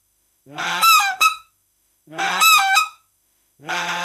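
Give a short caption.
Speck call (specklebelly goose call) blown by mouth, playing scratch yodels slowly: about six calls, each a low scratch, a short falling bent note and a high squeal blurred together in one breath.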